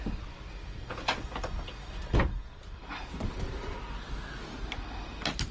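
Clicks and knocks of a flush stainless ring pull being flipped up and a teak-decked engine hatch being unlatched and lifted open on its gas strut. One louder low thump comes about two and a half seconds in, over a steady low rumble.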